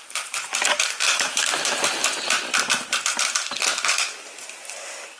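GAN 356 i smart speedcube being turned quickly by hand to scramble it: a dense run of plastic clicks and clacks from its turning layers, stopping about three and a half seconds in.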